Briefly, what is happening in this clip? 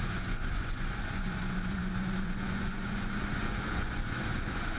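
Motorcycle cruising at road speed: a steady rush of wind over the bike-mounted camera mixed with the engine's low hum.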